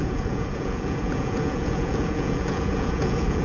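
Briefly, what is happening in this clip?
Steady wind rumble and buffeting on the microphone, mixed with tyre and road noise from a racing bicycle at speed.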